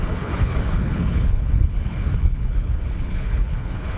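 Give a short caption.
Massey Ferguson 9380 Delta combine harvester running while harvesting wheat: a steady drone of engine and threshing, with wind buffeting the microphone.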